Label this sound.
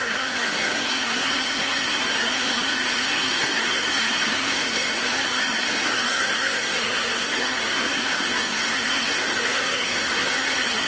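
metal lathe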